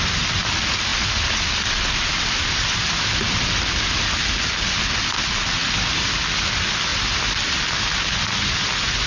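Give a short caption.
Pouring rain: a steady hiss of falling drops, with scattered sharper drop hits.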